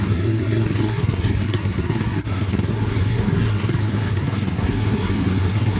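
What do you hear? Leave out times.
Several pit bikes' small single-cylinder four-stroke engines running at low, steady revs while ridden slowly in single file.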